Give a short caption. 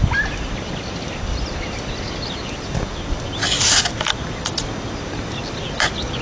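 Wind buffeting the microphone in open country.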